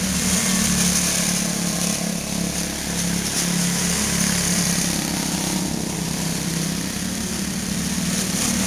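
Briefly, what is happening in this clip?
Small single-cylinder quarter midget race car engines running laps, a steady drone that swells and fades slightly as the cars circle the oval.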